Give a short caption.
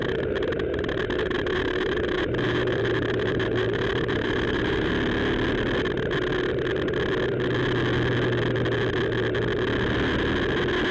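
BMW R 1200 GS Adventure's boxer-twin engine running under load on a steep mountain climb, heard through an onboard camera microphone along with wind and road noise. The engine note shifts a few times as the throttle changes.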